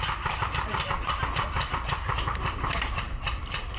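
Airsoft guns firing: a dense, irregular clatter of short clicks that keeps up throughout, over a steady low rumble of wind on the microphone.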